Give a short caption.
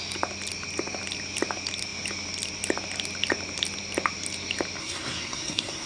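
Close-miked ASMR mouth sounds.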